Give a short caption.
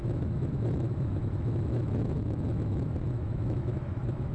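Steady, loud low rumble of wind buffeting an outdoor camera microphone, with no change or distinct events.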